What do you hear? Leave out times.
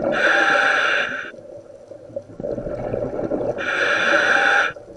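Diver breathing through a scuba regulator in a full-face mask, about eight breaths.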